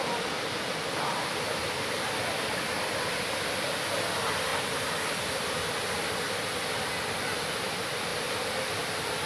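Looking Glass Falls, a waterfall pouring over a rock ledge into its plunge pool, making a steady, even rush of falling water.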